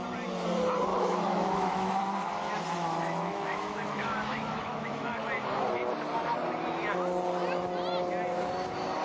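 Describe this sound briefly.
Several rallycross race cars' engines racing around the circuit, their notes overlapping and rising and falling as they rev, change gear and pass.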